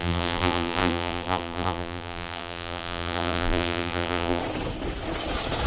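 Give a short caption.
Canyon Spectral AL 6.0 full-suspension mountain bike riding down a rocky, dusty trail: wind rushing over the chest-mounted camera's microphone, tyres crunching over loose stones and the bike rattling.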